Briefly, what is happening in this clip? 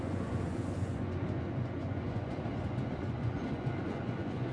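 MBTA commuter train led by a GP40-MC diesel locomotive rolling past and away: a steady low engine drone under the rumble of coach wheels on the rails.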